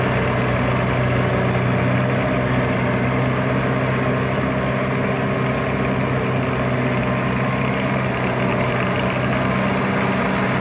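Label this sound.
tractor engine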